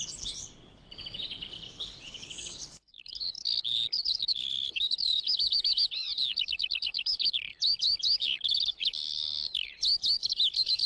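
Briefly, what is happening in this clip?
Songbirds singing and chirping, several calls overlapping.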